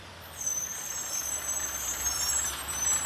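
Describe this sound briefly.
Automated side-loader garbage truck's diesel engine running.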